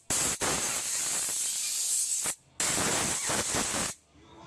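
Compressed-air blow gun blasting air through a small brass carburetor jet to clear it. Two short bursts, then two longer hissing blasts of about two seconds and a second and a half.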